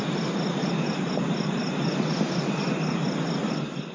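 Night insects chirping in a steady, even rhythm, about four chirps a second, stopping near the end, over a faint low rustling hiss.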